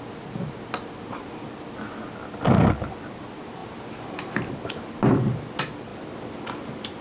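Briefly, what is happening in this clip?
Handling noise from a Nikon F2 camera with its MF-11 back and motor drive being turned around by hand: a few knocks.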